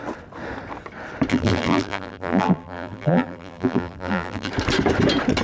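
Gladiator sparring with shields and training weapons: a rapid series of knocks and clatters as weapons strike shields and metal armour, starting about a second in and growing busier near the end, with grunts and a short exclamation between the blows.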